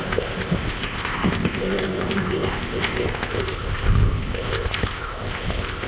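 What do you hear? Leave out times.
Low rumbling wind buffeting the microphone, with many scattered sharp ticks and a low murmuring voice.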